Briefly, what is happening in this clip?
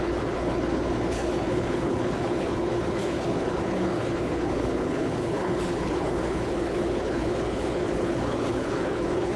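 BART rapid-transit train braking to a stop at the platform.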